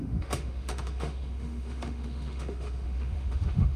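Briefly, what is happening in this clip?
Stainless steel clinking and tapping: round rotary air vents are handled and seated into holes in a stainless steel pan. A steady low rumble runs underneath.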